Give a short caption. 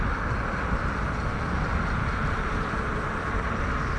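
Mountain bike rolling down a dirt trail at speed: steady wind rumble on the rider's camera microphone with a constant hiss of tyre and bike noise.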